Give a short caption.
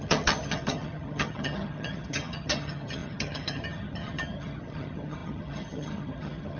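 Steady low mechanical drone.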